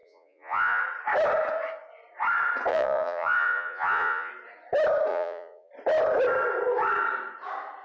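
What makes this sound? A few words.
dog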